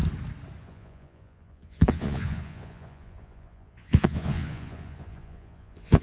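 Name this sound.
fireworks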